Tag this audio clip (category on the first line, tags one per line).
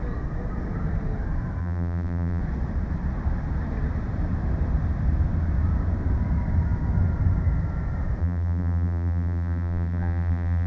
Soundscapes > Nature
natural-soundscape
field-recording
Dendrophone
phenological-recording
sound-installation
artistic-intervention
weather-data
modified-soundscape
soundscape
data-to-sound
raspberry-pi
nature
alice-holt-forest